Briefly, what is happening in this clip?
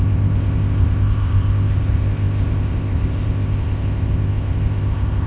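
Heavy truck engine running steadily, a deep constant drone with a faint steady whine above it.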